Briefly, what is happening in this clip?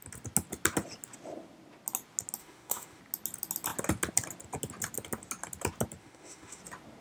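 Typing on a computer keyboard: runs of quick key clicks with short pauses between them.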